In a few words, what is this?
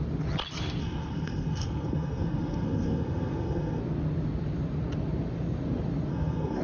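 baseball bat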